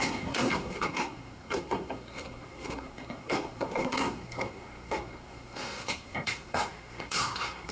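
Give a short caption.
Hands handling the wiring inside an opened LCD TV: an irregular series of clicks, knocks and rustles of cables and plastic connectors.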